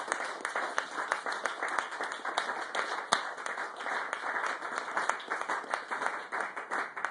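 A small group applauding with hand claps that thin out and die away near the end.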